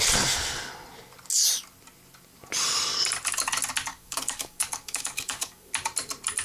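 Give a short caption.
Typing on a computer keyboard.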